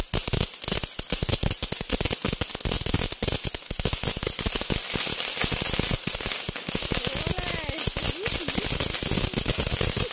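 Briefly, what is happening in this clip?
Handheld crackling fireworks spraying sparks, giving a dense, continuous crackle of rapid small pops.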